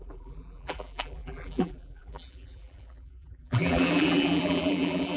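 A motor-driven appliance starts suddenly about two-thirds of the way in, whirring loudly and steadily after a quick rise in pitch as it spins up, then cuts off abruptly. Before it there are only a few faint knocks.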